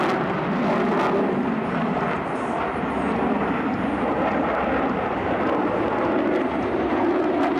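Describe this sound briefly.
Jet noise from an F-16 Fighting Falcon manoeuvring overhead.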